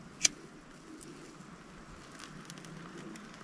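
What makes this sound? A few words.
kindling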